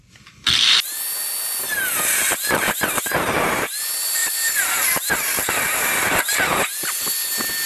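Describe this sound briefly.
Rotary cut-off tool slicing through the rusted sheet-steel tail panel of a 1989 Chevy K5 Blazer, cutting out an inspection window. The tool is triggered in about a dozen short bursts, its whine rising as it spins up, holding, and falling away each time, over a harsh metal-cutting rasp.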